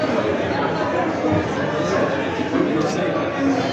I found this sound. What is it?
Soundscapes > Indoors
Bar crowd ambience
the sound of a busy pub or crowd of people, merging of multiple recordings of the interiors of various pubs as to achieve an effect where there is no discernible sound of a conversation.
public-chatter, bar, crowd, people, pub, public